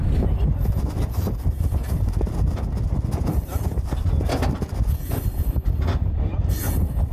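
Iron-ore freight wagons of the Mauritania Railway rolling along: a steady low rumble with frequent irregular clanks and knocks of the cars, heard from inside an open ore wagon.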